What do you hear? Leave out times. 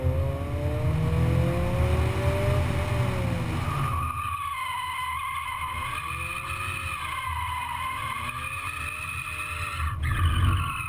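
Mazda MX-5 Miata's four-cylinder engine revving up and down as the car drifts.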